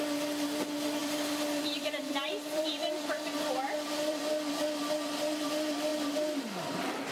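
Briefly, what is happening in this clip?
Commercial countertop blender in a sound enclosure running a preset program, crushing ice and fruit for a smoothie.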